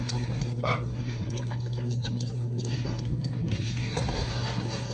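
A person's quick breaths and mouth and lip noises, with one short gasp about a second in, as he reacts to the burn of a scorpion and Carolina Reaper hot sauce; a faint steady hum runs underneath.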